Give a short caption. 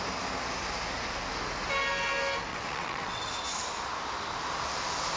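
Steady traffic noise from cars passing on a busy highway.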